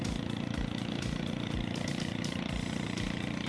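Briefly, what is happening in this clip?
Small motor vehicle engine running steadily while moving.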